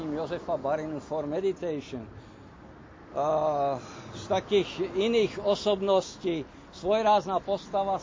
Unedited recording of a talk about local neighbourhood.
Bratislava, Slovakia